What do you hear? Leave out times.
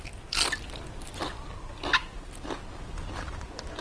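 Close-miked crunching and chewing of raw vegetables.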